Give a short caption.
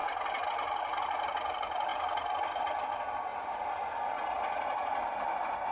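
Class 37 diesel locomotive sound from a Bachmann model: the engine running steadily.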